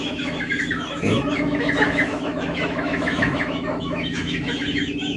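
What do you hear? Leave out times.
Chickens clucking steadily, many birds calling over one another at a fairly low level.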